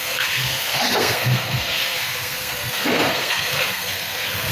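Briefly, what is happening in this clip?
A metal square and a pencil knock and scrape a few times against a wooden door.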